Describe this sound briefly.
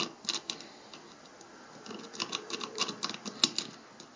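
Steel lock-pick rake scraping and clicking over the pins of a Bell Ballistic 500 cable lock's pin-tumbler cylinder while a tension wrench holds it: many small irregular clicks and ticks, with soft handling rustle. The raking does not open the lock.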